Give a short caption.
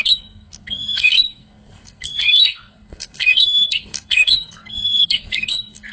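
A caged prenjak kepala merah calling over and over in full, constant voice (gacor).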